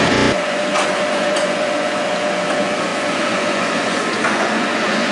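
A steady fan-like hum that drops abruptly about half a second in to a quieter hum, with a few light metal clicks as an oven rack is pulled out and the food on it is handled with metal tongs.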